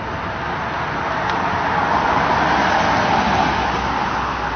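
A road vehicle passing close by on the street, growing louder to a peak a couple of seconds in and then fading away.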